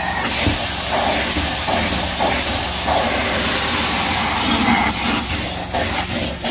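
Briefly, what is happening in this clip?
Hot-water carpet extractor's stair tool spraying and vacuuming carpeted stair treads: a steady, loud rushing hiss of suction over a steady machine hum.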